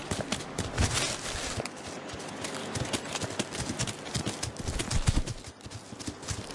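Arctic wolf pups' paws pattering and scuffing over dry, stony tundra as they run: a dense, irregular run of quick thuds.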